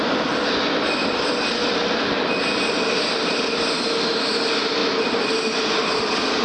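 Russian-built 81-717.4 metro train approaching along the track: a steady running noise with a held whine over it.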